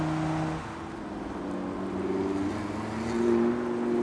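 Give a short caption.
Audi TT RS's turbocharged 2.5-litre five-cylinder engine accelerating hard through the gears.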